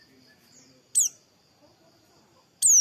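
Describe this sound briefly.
White-eye (pleci) singing: clusters of quick, very high chirping notes, phrase after phrase with short pauses between.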